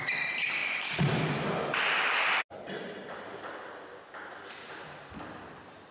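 Table tennis ball clicking off bats and the table during a rally, with a burst of voices about one and a half seconds in. After a sudden cut, the ball is bounced on the table a few times as the server gets ready to serve.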